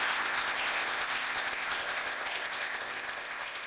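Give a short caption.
Theatre audience applauding a cast's curtain call, a dense sound of many hands clapping.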